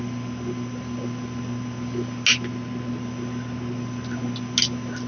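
Two sharp clicks from a small drill index case being handled, one about two and a half seconds in and a smaller one near the end, with a few faint ticks. A steady electrical mains hum runs underneath.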